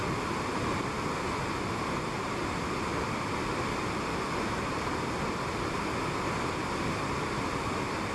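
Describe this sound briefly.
Steady rush of a large waterfall.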